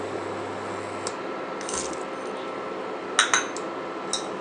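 A few light clinks and taps on a metal pan as lumps of jaggery are dropped into cooked chana dal, over a steady faint hiss. The sharpest tap comes a little past halfway.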